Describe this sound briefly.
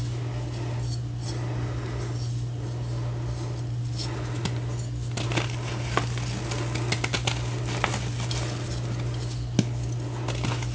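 Gym chalk being squeezed and crumbled in the hands: a soft gritty crunching of powdered chalk, broken by scattered sharp little cracks as chunks snap apart. A steady low hum runs underneath.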